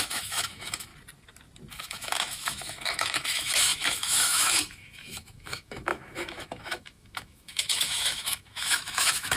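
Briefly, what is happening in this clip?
Paper and cardboard packaging being handled: a chocolate box's plastic tray sliding out of its printed paper sleeve, with scraping and rustling in several spells and a few sharp taps.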